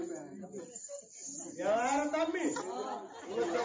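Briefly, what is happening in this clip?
Men talking, several voices back and forth.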